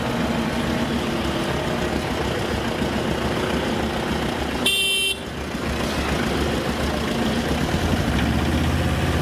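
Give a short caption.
Street traffic: engines of auto rickshaws, a small truck and scooters running as they drive through a waterlogged road.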